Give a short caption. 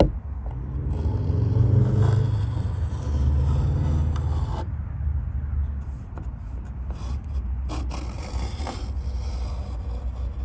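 Pencil compass drawing circles on wood: the pencil lead scraping across the grain in two spells of strokes.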